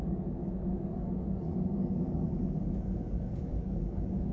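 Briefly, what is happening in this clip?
Airbus A320 cabin noise while taxiing: a steady low rumble of the engines with a steady hum.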